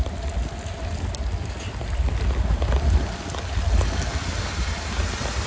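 Wind rumbling on the microphone over a steady hiss of rain and water spray as a bicycle rides through a flooded street in a downpour, growing louder toward the end.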